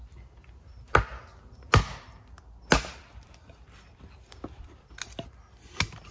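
Small camp axe splitting a piece of wood on a chopping block: three sharp chopping strikes about a second apart, then a few lighter knocks as the wood comes apart.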